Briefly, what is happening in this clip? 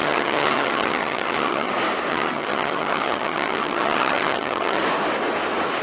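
Soviet-built 81-717/714 metro train running at speed through a tunnel, heard from inside the car at the doors.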